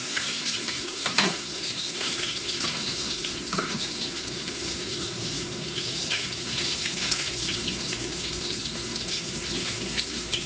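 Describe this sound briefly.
Italian sausages sizzling in a frying pan: a steady hiss with faint crackles, over a steady low hum.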